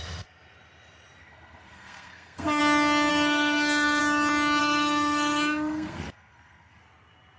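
Diesel locomotive's air horn sounding one long, steady blast of about three and a half seconds that starts and cuts off abruptly. A brief loud sound stops about half a second in, before a quiet stretch.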